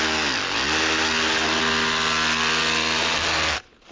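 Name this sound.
power tool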